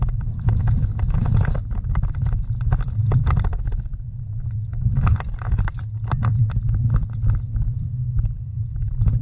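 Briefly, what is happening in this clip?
Vehicle driving slowly over a rough dirt trail, heard from inside the cabin: a steady low engine and drivetrain rumble with frequent knocks and rattles as the vehicle jolts over rocks and ruts.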